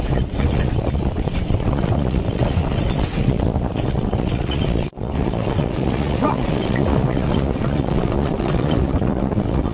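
Wind buffeting the microphone: a loud, steady low rush with no clear rhythm. It drops out for an instant a little past halfway.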